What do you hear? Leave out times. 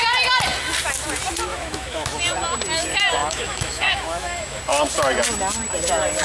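Beach volleyball rally: sharp slaps of hands striking the ball several times.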